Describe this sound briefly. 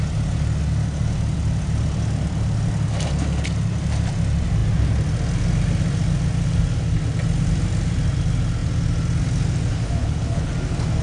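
Jeep engine running at low revs as it crawls up a rock ledge, a steady low rumble.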